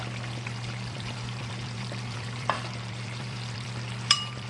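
A serving spoon clinking against a white ceramic bowl as braised carrots are spooned into it: a light tap a little past halfway, then a sharp clink that rings briefly near the end. A steady low hum runs underneath.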